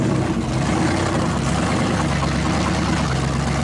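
Supercharged engine of the Bigfoot monster truck, a Ford pickup on giant tyres, running steadily as the truck drives along.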